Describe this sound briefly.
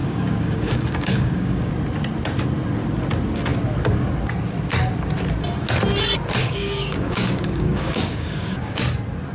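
Rusty steel wire being pried up and snipped off a wooden hammer handle with cutting pliers.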